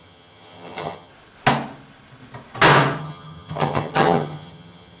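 Knocks and clunks from a Supertatramat automatic washing machine as its porthole door and top-panel controls are handled. There are three loud clunks with a short ringing tail, about a second apart, the middle one loudest, plus a few lighter knocks.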